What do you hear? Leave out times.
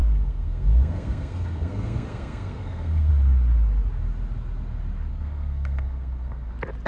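Mini Cooper S R56's turbocharged N18 four-cylinder engine on a test drive, running on new spark plugs and coil packs fitted to cure a misfire. Engine pitch climbs and drops again and again as the car accelerates through the gears in three runs.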